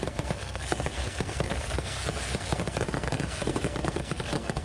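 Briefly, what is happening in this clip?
Fireworks display: a dense, unbroken barrage of launches and aerial shell bursts, bang after bang with no pause.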